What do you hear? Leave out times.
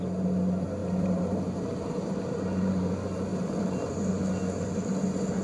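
Kubota DC-70 rice combine harvester running steadily as it cuts rice: a constant, even diesel engine hum.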